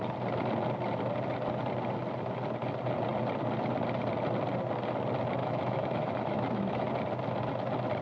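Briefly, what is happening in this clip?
A steady mechanical running noise that holds at a fairly even level throughout, without clear pauses.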